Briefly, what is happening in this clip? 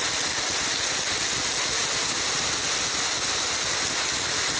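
Heavy rain falling, a loud steady hiss that shifts a little in tone a few times.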